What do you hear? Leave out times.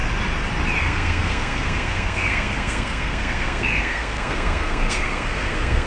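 Outdoor town ambience.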